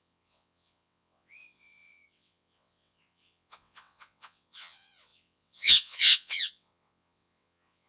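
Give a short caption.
Rose-ringed parakeet calling.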